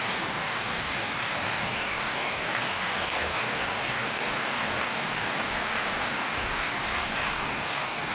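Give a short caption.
Steady rush of flowing stream water, with a few faint scattered clicks.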